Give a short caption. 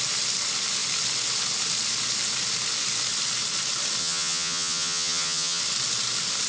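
Water filling the tub of a Whirlpool-built direct drive top-load washer in the rinse fill: a steady rushing hiss of the fill stream pouring onto the wet load.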